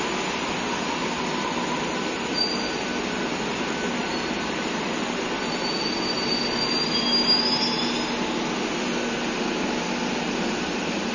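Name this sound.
subway train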